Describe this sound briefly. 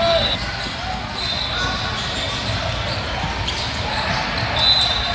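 Basketball game ambience in a large echoing sports hall: a ball bouncing on the court and a crowd of voices talking and calling out.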